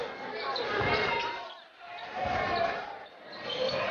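A basketball dribbled on a hardwood court, a few bounces, over faint arena crowd noise and voices.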